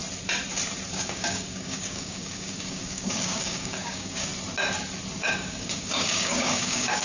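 Chopped bell peppers and onions sizzling in a steel pan with a few drops of oil on a high flame, with a slotted steel spoon clicking against the plate and pan as the peppers are pushed in. The sizzle grows louder about six seconds in as the stirring begins.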